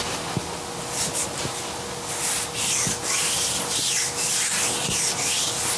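Hands rubbing and massaging a bare foot, a run of soft hissing strokes, with a few light knocks, the sharpest about four and a half seconds in. A faint steady hum lies underneath.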